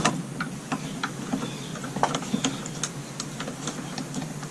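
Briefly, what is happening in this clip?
Irregular small clicks and taps of a screwdriver working a light switch's terminal screw, tightening a pigtail wire under it.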